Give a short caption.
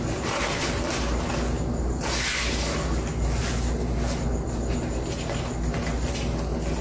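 Wired ribbon and deco mesh rustling and crinkling in several short bursts as hands tuck and twist them into place.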